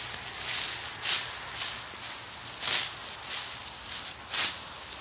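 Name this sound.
plant vines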